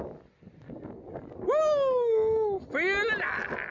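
A man's loud, high-pitched wordless yell about halfway through: one long held note sliding down in pitch, then a shorter rising whoop, trailing off in breathy noise.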